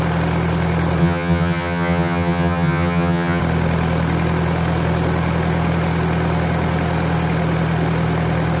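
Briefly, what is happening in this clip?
Miniature railway locomotive's engine running steadily.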